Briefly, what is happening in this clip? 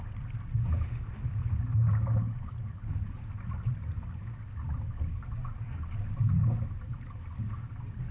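Outrigger canoe under paddle, heard from a stern-mounted camera.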